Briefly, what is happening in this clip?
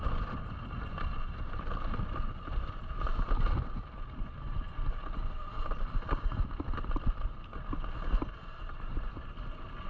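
Talaria Sting electric dirt bike riding over a rough dirt and gravel trail: the motor's high whine rising and falling with the throttle, over tyre crunch, rattling knocks from the bike and wind rumble on the microphone.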